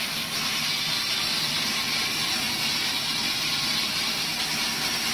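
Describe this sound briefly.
Vertical band saw running and ripping a long wooden plank lengthwise, a steady hiss of the blade cutting through the wood.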